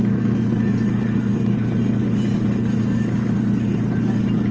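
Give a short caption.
Small electric motor of a mini twin-tub washing machine's spin dryer running with a steady low hum, the plastic basket spinning with its lid open.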